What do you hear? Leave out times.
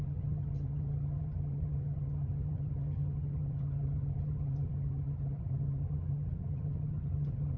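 Diesel train's engine running with a steady low rumble heard from inside the passenger carriage.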